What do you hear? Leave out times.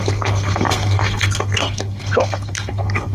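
Close-miked eating: a hand squishing rice and chicken liver curry on a plate, and wet chewing with sharp mouth clicks and smacks, over a steady low hum.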